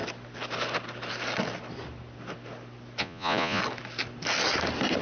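Hands working close around an air handler's expansion valve fittings during a bubble-solution leak check: irregular clicks and rustling, with a couple of short hissing bursts a little past the middle.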